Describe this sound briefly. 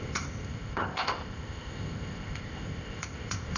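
Irregular sharp metallic clinks and knocks from a small motorcycle cylinder head and its valve being handled and knocked to work a stiff valve loose.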